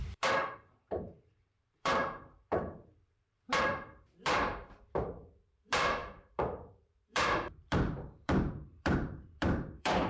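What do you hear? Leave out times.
Hammer blows on wooden stair-railing joinery, each knock ringing briefly.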